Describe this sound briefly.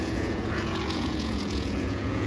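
Several Tour Modified race cars' V8 engines running at low speed as the cars roll by in a line, their engine notes overlapping and wavering up and down in pitch.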